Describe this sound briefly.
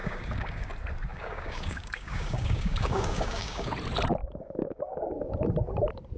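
Seawater churning with bubbles around a waterproof camera just under the surface after a swimmer's plunge.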